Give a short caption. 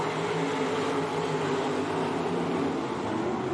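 A pack of 305 sprint cars racing, several 305-cubic-inch V8 engines running hard together as one continuous blare, its pitch wavering slowly up and down as the cars circle the track.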